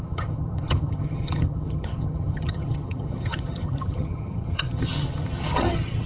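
Light clicks and taps from handling fishing gear in a plastic folding kayak, with two sharper knocks and a short creak near the end, over a low steady rumble.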